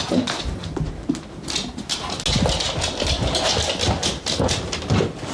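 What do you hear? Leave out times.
A springer spaniel's claws clicking and tapping irregularly on a wooden floor as it walks about.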